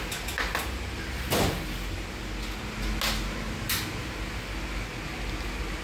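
Acer Predator Helios 300 laptop case being pried open with a pry tool: several sharp plastic clicks of the case clips, the loudest about one and a half seconds in. A steady low hum runs underneath.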